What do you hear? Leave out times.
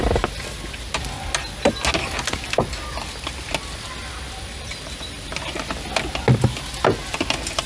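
Hands handling a dash camera's thin power cable and small plastic mount parts inside a car: scattered light clicks, taps and knocks.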